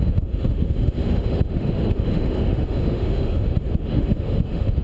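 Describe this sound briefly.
Airflow buffeting the microphone of a camera flying under a paraglider, a steady low rush. Over it a paragliding variometer beeps.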